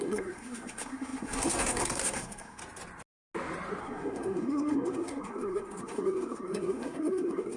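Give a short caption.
Many domestic pigeons cooing continuously in a loft during breeding season.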